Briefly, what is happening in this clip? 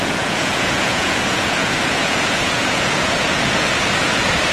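Glymur waterfall's water falling into its canyon: a steady, unbroken rush.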